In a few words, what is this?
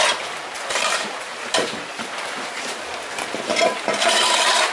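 pot stirring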